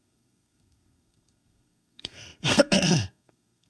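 A man coughing: two harsh coughs in quick succession about two and a half seconds in, after a couple of seconds of near silence.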